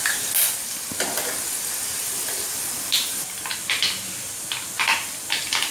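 Whole cumin, mustard and coriander seeds spluttering in hot oil in a kadhai: a faint sizzle with scattered sharp pops and crackles, coming more often in the second half. This is the tempering (tadka) stage, the seeds crackling as they fry.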